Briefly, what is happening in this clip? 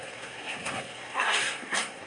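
Spoons and ceramic plates clinking now and then as bakso is dished out, over steady background chatter.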